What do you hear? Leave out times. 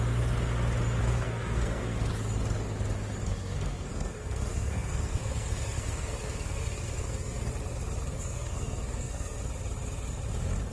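Mahindra tractor's diesel engine running steadily under load as it tows a water-filled trolley out of a pond, with water pouring from the trolley.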